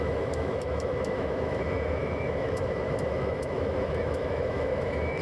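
Boeing 707's Pratt & Whitney JT3D-7D turbofan engines running steadily on the ground, heard from inside the cockpit: a continuous rush with a thin steady whine above it, and a few faint scattered clicks.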